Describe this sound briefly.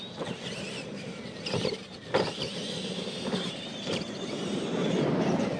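Electric R/C monster trucks racing on a dirt track: high motor and gear whine rising and falling with the throttle, with sharp knocks as they land off the jumps.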